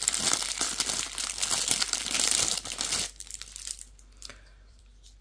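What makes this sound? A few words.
plastic packaging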